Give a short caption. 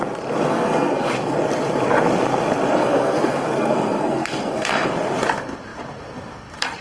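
Skateboard wheels rolling over rough asphalt.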